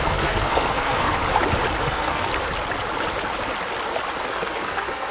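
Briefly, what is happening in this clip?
Water spilling from a water wall's sheer-descent spillways into a spa.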